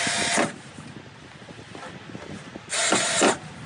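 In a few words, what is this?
drill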